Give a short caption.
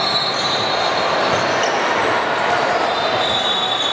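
Indoor basketball game sound: a ball bouncing on the court amid steady, echoing gym noise with some voices in the background.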